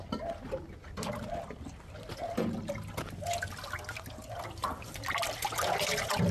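Water sloshing and trickling inside an old metal barrel as hands stir it, then a wide shallow basin is pressed down into it and water spills and splashes around its rim, growing louder toward the end.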